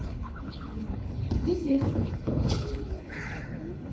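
Indistinct background chatter of several people talking, with a brief high-pitched call about three and a half seconds in.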